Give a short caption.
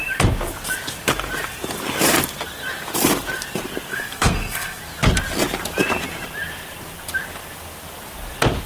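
Drip rail (gutter) trim on a Jeep Cherokee XJ roof being pressed and snapped onto its retaining clips: a series of sharp snaps and knocks at uneven intervals.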